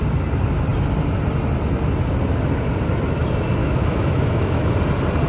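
Diesel engine of a UD Trucks tractor unit running steadily at low speed as the truck rolls slowly closer.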